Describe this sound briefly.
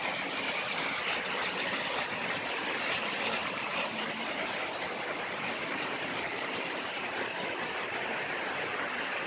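Rushing water of a forest stream's small waterfalls and cascades.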